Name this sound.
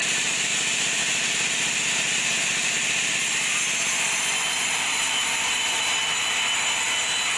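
band saw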